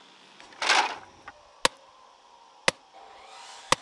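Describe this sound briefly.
Machete chopping and splitting green bamboo on a wooden block: a steady run of sharp chops, with two longer cracking splits of the bamboo.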